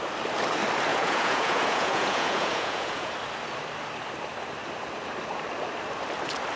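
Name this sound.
ocean waves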